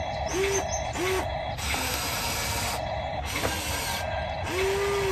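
Small electric drive motors of a toy RC excavator whining as it moves. There are two brief bursts early on, then a longer steady whine near the end.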